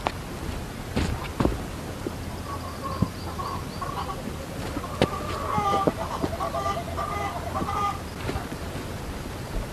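Chickens clucking faintly in a pulsing run of calls from about three to four seconds and again from about five to eight seconds. Light taps and scrapes come from hands working loose soil and setting down seed potatoes.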